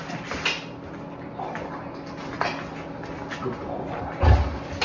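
Scattered light knocks and rustles from a handler and a young Malinois moving about on a mat, with one dull thump about four and a half seconds in.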